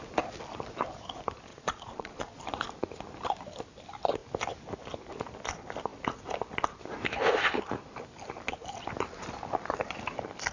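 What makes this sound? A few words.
ice cream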